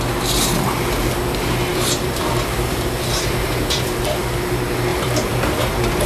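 A few light clicks and scrapes of a metal roller chain being worked onto the conveyor pizza oven's drive sprocket, over a steady low hum.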